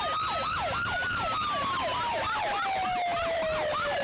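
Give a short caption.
Siren sounding loud and close.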